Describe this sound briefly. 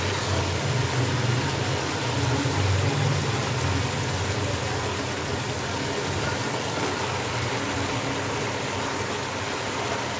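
Steady cooking noise of a beef and vegetable stir-fry sizzling in a pot on the stove: an even hiss over a low hum, with no separate clatters.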